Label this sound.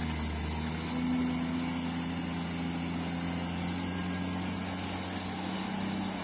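wheel loader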